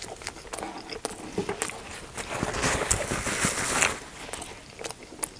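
Close-miked chewing of a mouthful of steak and cheese quesadilla, with small wet mouth clicks. Midway, a paper napkin rustles against the mouth as he wipes it for about a second and a half; this is the loudest part and stops abruptly.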